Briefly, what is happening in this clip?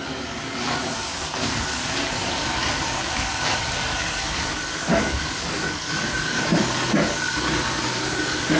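iRobot Roomba S9 robot vacuum running as it drives across the floor: a steady whirring hiss with a thin high whine.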